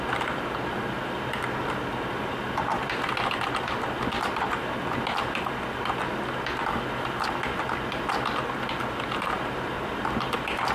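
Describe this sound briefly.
Typing on a computer keyboard: bursts of quick keystrokes.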